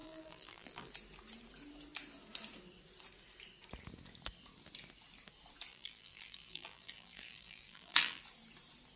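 Spoons clicking and scraping against porridge bowls while eating, with a sharper clink near the end. A steady high-pitched whine runs underneath throughout.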